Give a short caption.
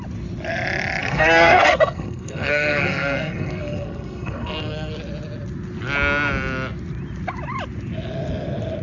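A flock of sheep and goats bleating, one wavering call after another, about ten in all.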